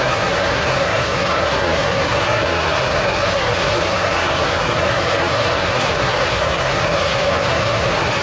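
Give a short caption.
Scania P 400 truck's diesel engine idling steadily while it drives the loader crane's hydraulics, as the knuckle boom folds in, with a steady whine over the engine drone.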